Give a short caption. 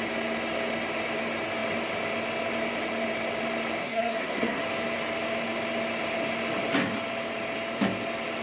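Electric stand mixer running steadily, its beater whisking cake batter of flour, eggs, sugar and oil in a stainless steel bowl: an even motor whine.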